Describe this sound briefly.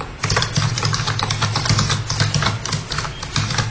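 Computer keyboard being typed on fast and continuously, at about 90 words per minute: a dense, even stream of key clicks over a low steady hum.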